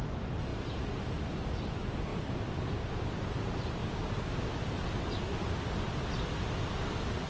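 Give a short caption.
Steady roar of a river spilling over a wide causeway weir: an even rush of white water with no breaks.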